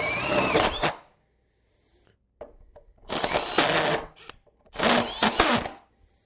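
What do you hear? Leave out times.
A 2-1/4 inch one-piece carbide hole saw in a 12-volt cordless hand drill running at high speed, cutting through the last uncut part of a quarter-inch steel plate, with a high whine that wavers slightly in pitch.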